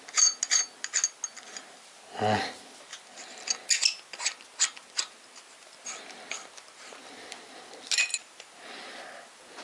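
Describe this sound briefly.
Chrome kitchen mixer tap with a flexible hose being unboxed and handled: scattered clicks and knocks, with two louder knocks.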